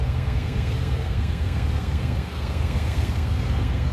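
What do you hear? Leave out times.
Steady low engine and road rumble heard from inside a moving vehicle.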